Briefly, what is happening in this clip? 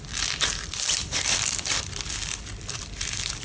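Thick, fluffy slime flecked with colored bits being kneaded, stretched and torn apart by hand: a run of irregular crackling, sticky tearing and crinkling, louder in spells.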